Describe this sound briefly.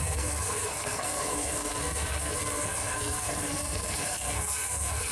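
Mutton pieces and sliced onions sizzling in hot oil in a pressure cooker.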